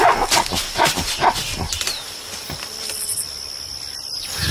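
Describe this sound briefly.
Mountain gorillas calling.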